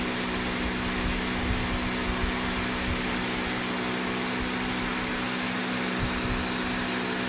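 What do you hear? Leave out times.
Large computer cooling fan under an LED heatsink running steadily: a constant rush of air with a steady low hum.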